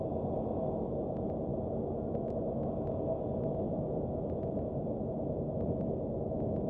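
Steady road and engine noise inside a vehicle's cab at highway speed, a low even rumble.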